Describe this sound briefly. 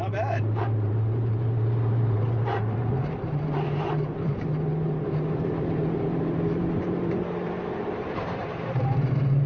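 Turbocharged 2002 Hyundai Tiburon 2.0-litre four-cylinder engine, heard from inside the cabin under track driving. Its pitch jumps and drops several times with throttle and gear changes.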